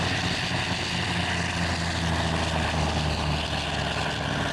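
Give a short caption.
F4U Corsair's Pratt & Whitney R-2800 radial engine and propeller running at high power on the takeoff run.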